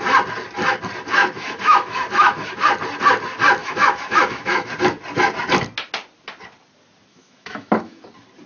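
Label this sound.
hand saw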